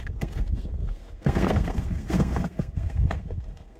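Dried bananas being tipped out of a box, knocking and clattering onto wooden boards and into a hatch. The loudest clatter comes about one and a half seconds in, with a few smaller knocks after it, dying away near the end.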